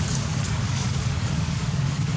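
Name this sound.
background rumble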